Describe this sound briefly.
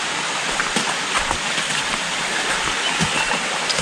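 Steady rushing of a forest stream, with scattered soft footsteps on a dirt trail.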